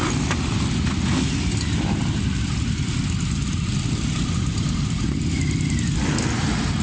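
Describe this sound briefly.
A crowd of motorcycle engines running together at idle, with throttles blipped now and then.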